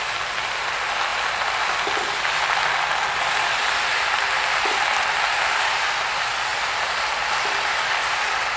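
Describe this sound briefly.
Pumpkin shoots and leaves sizzling in a hot wok as they are stir-fried. The sizzle is steady, broken by a few sharp clicks of the wooden spatulas against the pan.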